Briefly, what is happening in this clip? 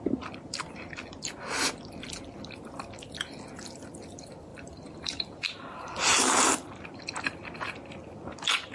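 A person slurping thick noodles in black bean sauce and chewing them.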